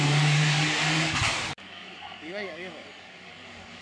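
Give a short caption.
Rally cars driven hard through tarmac bends, engines revving up and down through gear changes.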